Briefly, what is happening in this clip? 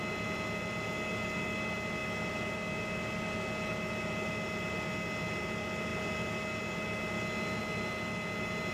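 An aircraft in steady flight: a constant engine hum with several unchanging whining tones over it, no change in pitch or level.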